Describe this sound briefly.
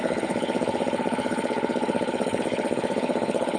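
Power Craft 3 hp air compressor running steadily, its electric motor driving the pump to fill the 120-litre tank.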